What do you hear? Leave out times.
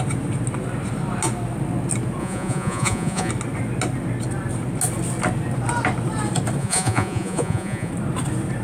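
Scattered sharp clicks and taps of hands pressing and working a Ross HyperSPARC MBus CPU module to seat it in a SPARCstation 20 motherboard.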